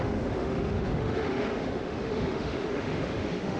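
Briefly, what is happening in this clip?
Airbus A350-900 on final approach, its Rolls-Royce Trent XWB engines giving a steady rushing jet noise, mixed with wind on the microphone.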